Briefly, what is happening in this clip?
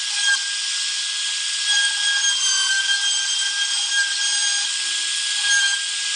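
Spindle of a homemade CNC router running with a steady high whine while its small end mill cuts into a wooden board, engraving letters, with the scrape of the cut wood beneath; the pitch sags slightly now and then.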